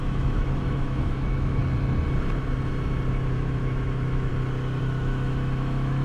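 Yamaha YZF-R3's parallel-twin engine on its stock exhaust running at a steady low cruise, heard from the rider's position with wind rumble on the microphone.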